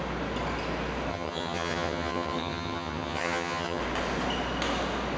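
Badminton rally: rackets striking the shuttlecock in sharp cracks about a second apart, the loudest near the end. Between the hits come short high squeaks of shoes on the court floor.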